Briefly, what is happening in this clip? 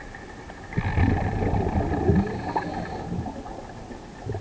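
Underwater recording.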